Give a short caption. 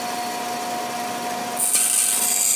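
Bandsaw with a dull quarter-inch blade cutting the profile of an epoxy-laminated longbow blank.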